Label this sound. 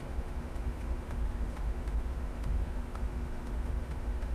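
stylus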